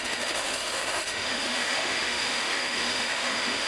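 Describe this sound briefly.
Electric hand mixer whipping fresh cream to stiff peaks in a glass bowl, its motor and beaters running steadily.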